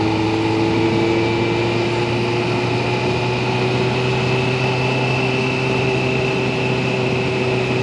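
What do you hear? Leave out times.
Motorcycle engine running while under way, with wind and road noise.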